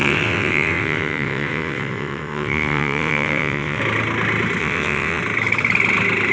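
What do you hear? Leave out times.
New Holland 4710 tractor's three-cylinder diesel engine running under load while it drives a rotavator tilling the soil.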